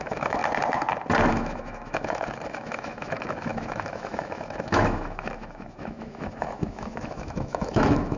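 Rapid mechanical clicking and rattling, then two heavier clunks, each with a short ringing decay, about one and four and a half seconds in, with scattered softer ticks between.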